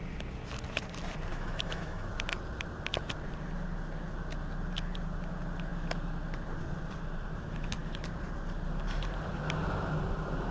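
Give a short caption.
Mercedes-Benz Citaro city bus engine idling at a standstill, a steady low rumble with scattered faint clicks.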